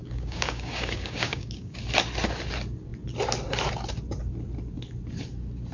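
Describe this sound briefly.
Cardboard corn starch box being torn and pried open by hand.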